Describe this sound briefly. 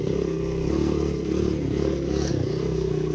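Small dirt bike engine running as it is ridden, revving up and easing off over and over.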